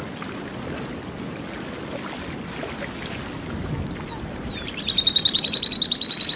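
A small songbird sings about four seconds in: a few quick downward-slurred whistles, then a fast, even high trill lasting about a second and a half. A steady rushing background runs beneath it.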